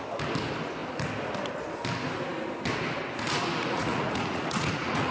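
Scattered thuds of volleyballs bouncing on a wooden gym floor in a large sports hall, over a background of voices. A brief high tone sounds near the end.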